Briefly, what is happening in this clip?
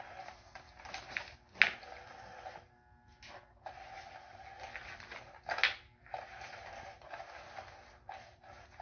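A battery-powered cat toy's small motor running steadily under its fabric cover, spinning a wand beneath it, with irregular scratching and rustling taps as cats paw at the fabric.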